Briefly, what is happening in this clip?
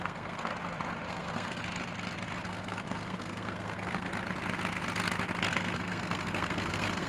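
Messerschmitt Bf 109 fighter's piston engine running at taxi power, a steady drone that grows gradually louder as the aircraft comes closer.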